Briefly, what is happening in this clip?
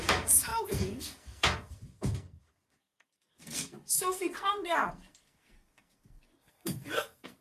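Voices without clear words, with several thumps and knocks.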